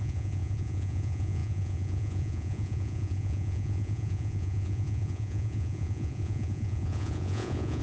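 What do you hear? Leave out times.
2000 Pontiac Trans Am's 5.7 L LS1 V8, fitted with an aftermarket cam, idling steadily.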